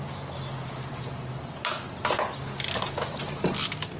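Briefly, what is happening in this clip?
Hand ratchet clicking in short spells, with sharp metallic clinks of the socket and bolts, as bolts are backed out of the camshaft-end housing on an engine.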